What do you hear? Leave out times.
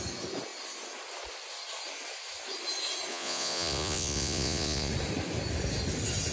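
Loaded freight cars rolling past on steel wheels, with a steady rail noise.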